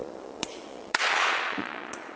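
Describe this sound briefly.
Old "UFO" firework shot from 1997 going off.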